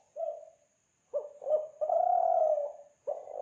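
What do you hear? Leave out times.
Spotted dove cooing.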